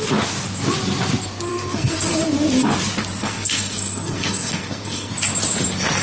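Ginger Persian kitten giving one long, slightly falling whine-like cry lasting about two and a half seconds, over soft rustles and taps of fur and bedding as it is handled.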